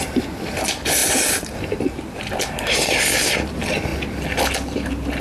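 A person slurping and chewing spicy Shin Ramyun stir-fried instant cup noodles. There are two long hissing slurps, about a second in and again around the middle, with wet chewing and smacking between them.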